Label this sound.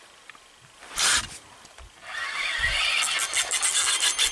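fishing reel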